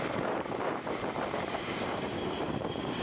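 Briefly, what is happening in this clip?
Boeing 747-400's four turbofan jet engines running at taxi power: a steady rush of engine noise with a high whine.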